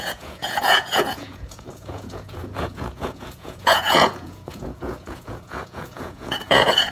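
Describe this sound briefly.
A large knife sawing slices off a loaf of bread: a rasping back-and-forth.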